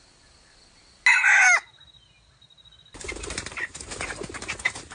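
One short crow from a red junglefowl (wild chicken) rooster, about half a second long and ending on a falling note. About three seconds in, a rough rustling noise starts suddenly and keeps on.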